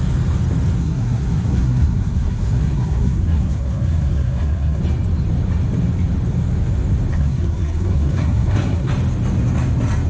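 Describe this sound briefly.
Freight train of covered sliding-wall wagons rolling past at close range, a steady heavy rumble of steel wheels on rail.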